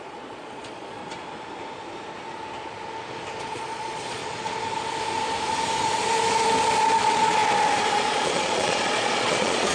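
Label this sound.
freight train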